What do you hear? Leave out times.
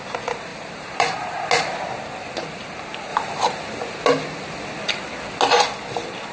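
Metal spoon and fork clinking against a bowl while eating: a handful of sharp, irregular clinks.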